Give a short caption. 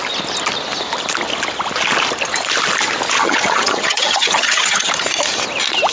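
Stream water splashing and sloshing in irregular bursts as a freshly landed brown trout is held in the landing net in the shallows.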